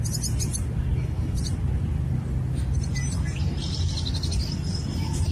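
Small songbirds chirping in short, high-pitched bursts, with a longer run of rapid trilling notes from about two and a half seconds in until just before the end, over a steady low rumble.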